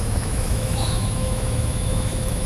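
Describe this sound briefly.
Evening insect chorus, a steady high-pitched trill.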